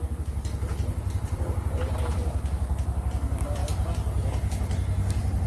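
Low, pulsing engine rumble that grows gradually louder.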